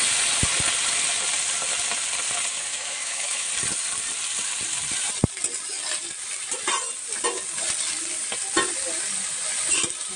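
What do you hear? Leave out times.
Shredded cabbage and potato pieces sizzling in hot oil in a metal kadai.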